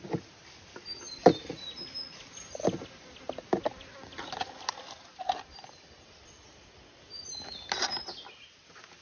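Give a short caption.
Rubber tapping: a tapping knife shaving a thin strip of bark along the slanting cut on a rubber tree, heard as irregular short scrapes and knocks.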